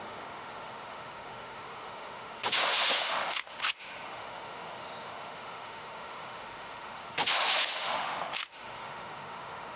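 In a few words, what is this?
rifle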